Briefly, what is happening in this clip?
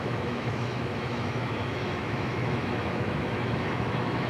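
Union Pacific freight train running past with a steady, even rumble and hiss that holds without a break.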